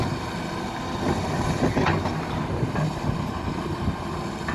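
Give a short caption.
Caterpillar tracked excavator's diesel engine running steadily, with a steady whine over it and a few sharp metal knocks.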